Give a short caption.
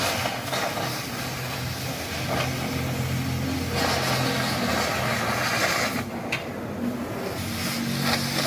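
Oxy-fuel cutting torch hissing as it cuts through steel bolts, the hiss growing louder and sharper several times. An engine hums steadily underneath.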